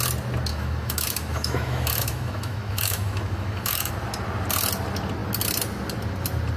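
A 3/8-drive ratchet with a 16 mm socket clicking in short bursts, about once a second, as it loosens the nut on an alternator terminal. A steady low hum runs underneath.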